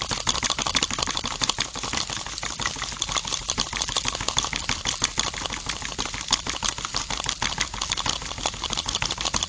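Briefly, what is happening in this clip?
Small electric motor of a miniature DIY flour mill running steadily, with a fast, dense mechanical rattle that does not let up.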